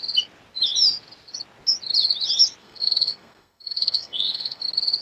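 Insects chirping in short, high, repeated trills, with a few bird chirps mixed in.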